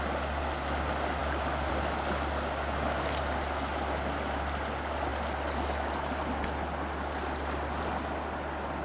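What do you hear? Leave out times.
Shallow river running over a gravel riffle: a steady rushing of water.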